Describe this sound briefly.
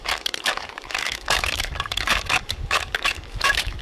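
Boiled river snail shells clattering as they are tipped out of a clay pot into a wicker basket.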